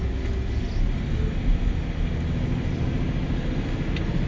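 Scania 124/470 truck's straight-six diesel engine running steadily while driving, heard from inside the cab, with a few faint ticks near the end.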